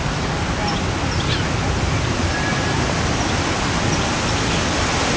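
Steady outdoor background hiss with a few faint bird chirps about a second in.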